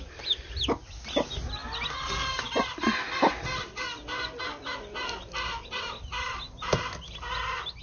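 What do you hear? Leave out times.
Mother hen clucking over her newly hatched chicks.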